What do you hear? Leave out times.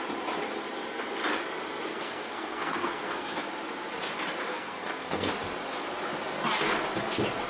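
Footsteps and small knocks on a tiled floor, spaced irregularly.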